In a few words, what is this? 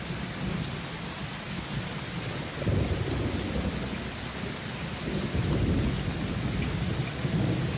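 thunderstorm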